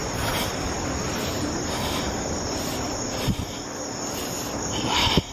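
Crickets calling steadily, a constant high trill over a low background rumble, with two short thumps about three and a half and five seconds in.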